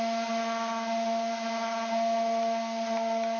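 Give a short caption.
Electric random orbit sander running at steady speed with an even whine, its pad sanding a pine box.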